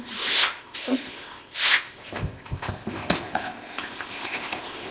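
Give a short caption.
Paper backing being peeled off a large vinyl wall graphic while hands rub the vinyl down onto the wall: rustling and crinkling paper.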